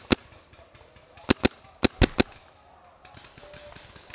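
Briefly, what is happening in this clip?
Paintball markers firing.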